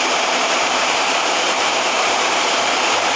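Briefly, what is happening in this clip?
Ninja countertop blender running steadily at speed, its motor whirring as it purees a thick green dip.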